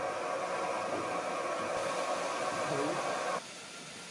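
Steam hissing steadily from a steam locomotive, cutting off suddenly about three and a half seconds in and leaving a fainter hiss.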